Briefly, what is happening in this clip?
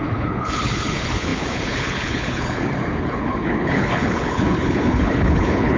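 New York City subway train pulling into the station, its running noise over the rails growing louder.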